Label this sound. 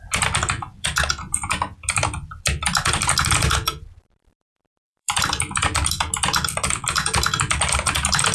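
keyboard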